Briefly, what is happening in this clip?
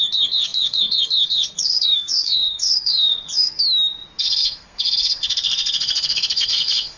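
A lark, the branjangan or Horsfield's bush lark, singing a fast, continuous stream of high chirps and quick up-and-down sweeping notes, broken by a few brief pauses.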